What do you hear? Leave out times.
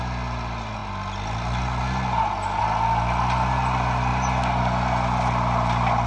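Farmall Cub tractor's small four-cylinder engine running steadily as it pulls a cultivator down a garden row.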